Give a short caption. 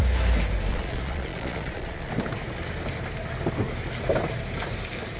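Car creeping over a muddy, rutted dirt track, heard from inside the cabin: a steady low engine and tyre rumble with a few knocks from the ruts.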